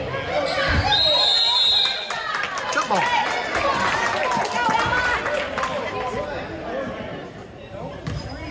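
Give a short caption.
Basketball bouncing on a hardwood gym floor during play, with players' and spectators' voices echoing around the hall.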